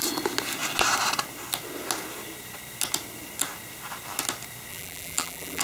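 Pages of a patterned-paper pad being flipped one at a time. Each page gives a short, crisp flick, about ten of them at uneven intervals, with a soft papery rustle about a second in.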